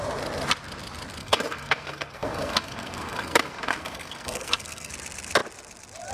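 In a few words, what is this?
skateboard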